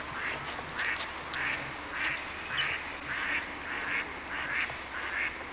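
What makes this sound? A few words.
duck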